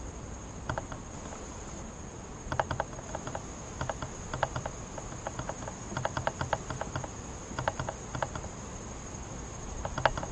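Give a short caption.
Honeybees buzzing close around an open hive in irregular bursts, with a rapid rattling flutter. A steady high-pitched insect trill runs behind them.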